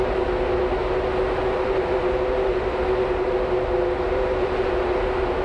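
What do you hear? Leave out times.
Onboard machinery of the ferry Mega Smeralda heard from the open deck under way: a loud, steady drone with two held humming tones over an even rumble and hiss.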